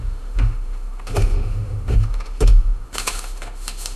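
Plastic toy ATV handled on a tabletop: a few dull knocks in the first three seconds, then a quick run of light plastic clicks and taps near the end as it is set down and handled.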